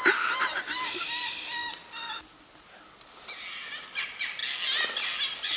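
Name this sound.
animal calls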